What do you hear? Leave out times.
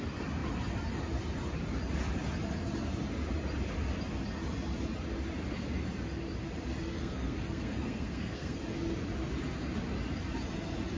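A long Norfolk Southern intermodal freight train rolling slowly past: a steady, unbroken rumble of wheels on rail.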